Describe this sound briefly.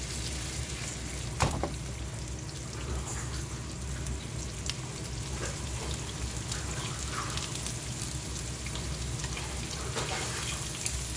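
Thin-sliced pork belly rolls sizzling steadily in hot oil in a frying pan, with a few sharp clicks of chopsticks against the pan and plate as more rolls are laid in.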